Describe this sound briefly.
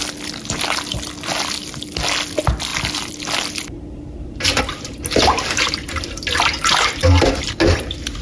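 Cleaver chopping garlic cloves on a wooden cutting board.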